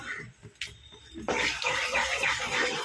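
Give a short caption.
Wooden spatula stirring and scraping a thick masala in a frying pan, with irregular scrapes and clicks and a few short pauses, the masala frying with yogurt just added.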